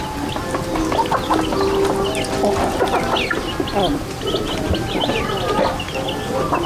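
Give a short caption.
A flock of chickens, roosters and hens, clucking and calling as they feed, many short calls overlapping, with frequent short clicks among them.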